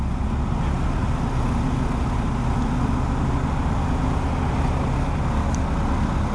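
BMW R1250GS boxer-twin engine running steadily at low road speed, mixed with the noise of the surrounding scooter and truck traffic.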